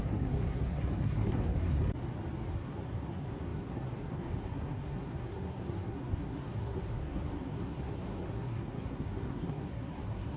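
Steady engine drone of an aircraft, heard from on board, dense and heaviest in the low rumble. About two seconds in it drops in level and changes character at a cut in the footage.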